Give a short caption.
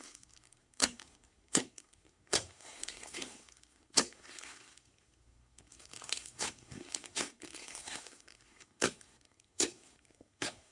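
Hands pressing, stretching and folding thick purple slime with small beads mixed in, giving bursts of crackling from air pockets, with sharp pops and clicks in between.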